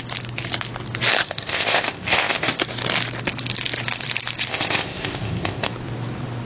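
The wrapper of a football trading-card pack being torn open and crinkled by hand: a run of irregular rips and crackles, with one sharp tear about a second in. It stops about five and a half seconds in.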